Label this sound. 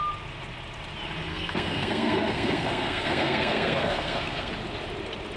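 snowplow truck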